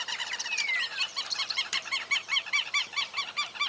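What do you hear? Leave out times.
Black-necked stilts calling.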